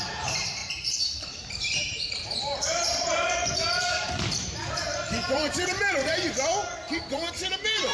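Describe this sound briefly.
Basketball game play on a gym's hardwood floor: the ball bouncing, sneakers squeaking in short chirps, and players' and spectators' voices, all echoing in the hall.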